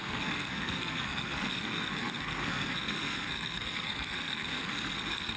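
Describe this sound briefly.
Loud, steady wind roar buffeting a helmet-mounted camera's microphone during a skydiving freefall, starting from the aircraft's open door at exit.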